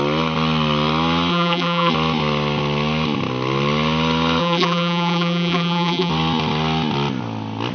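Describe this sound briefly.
Trail dirt bike engine revving up and down in short surges.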